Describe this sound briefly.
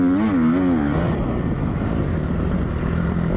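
Freshly rebuilt 2012 KTM 250 XC-F dirt bike's single-cylinder four-stroke engine under riding load, revving up and easing off several times as the throttle is worked.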